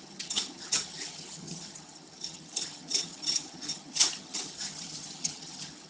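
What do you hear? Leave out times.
Fillet knife clicking and crunching faintly as it cuts along a corvina's small bones, a run of short, irregular clicks.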